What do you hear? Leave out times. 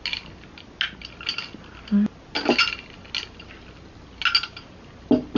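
Ice cubes clinking against a glass mug as iced cold brew is stirred with a glass straw.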